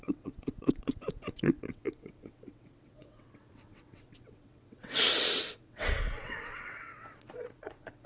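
A man laughing hard and almost silently: a quick run of short, breathy bursts of laughter, a lull, then a loud wheezing gasp for breath about four and a half seconds in, followed by a longer wheezy laugh.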